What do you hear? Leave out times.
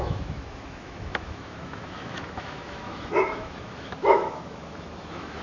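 A dog barking.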